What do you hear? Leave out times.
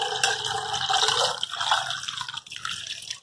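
Cloudy rice-rinse water poured in a stream from a steel bowl into a steel pot that already holds water, the rice held back by hand. The pour runs steadily.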